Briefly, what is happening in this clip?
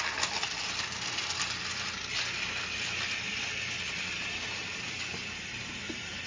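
Battery-powered toy train's small motor and plastic gears whirring steadily, with light clicks and rattles from the track.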